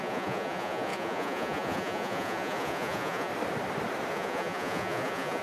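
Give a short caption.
Ocean surf breaking and washing up the beach.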